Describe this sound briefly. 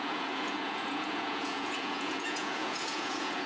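Steady machine noise in a tyre workshop.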